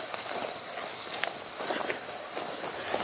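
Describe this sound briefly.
A steady, high-pitched chorus of insects in the grass, an unbroken shrill trill.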